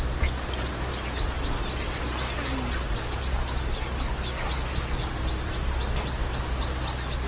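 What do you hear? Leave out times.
Hands swishing green beans in a metal bowl of water.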